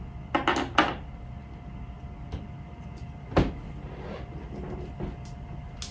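Small plastic toy pieces clicking and tapping as they are handled and fitted together: a cluster of quick clicks about half a second in, and one sharper knock a little after halfway.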